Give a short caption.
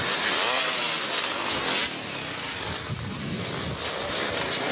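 Off-road motocross motorcycles racing past, their engines revving hard with the pitch rising and falling as riders work the throttle and change gear.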